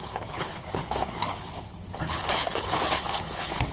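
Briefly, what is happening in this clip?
Someone rummaging through clothes and bags: rustling fabric with irregular knocks and thumps from handling, over a steady low hum.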